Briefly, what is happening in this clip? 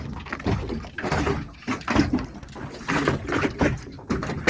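A freshly hand-lined fish hauled aboard a small boat and flapping on the deck.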